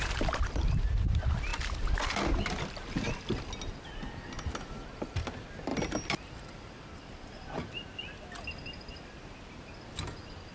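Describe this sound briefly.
A hooked peacock bass splashing at the surface as it is reeled in beside a small metal boat.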